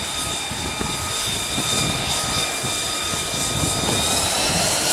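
F-35C's Pratt & Whitney F135 jet engine running at low power as the fighter taxis: a steady high whine over a low rumble, the whine rising slightly in pitch near the end.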